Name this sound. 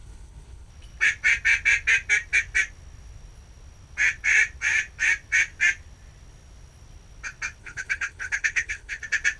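duck call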